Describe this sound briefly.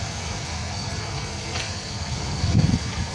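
Rebuilt West Country Class steam locomotive moving slowly away: a steady hiss and rumble of steam and rolling wheels with no distinct exhaust beat.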